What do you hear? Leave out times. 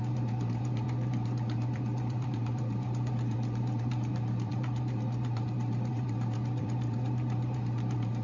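Large commercial floor-standing planetary mixer running steadily, its paddle creaming cream cheese and sugar in a stainless steel bowl: a constant, even motor hum.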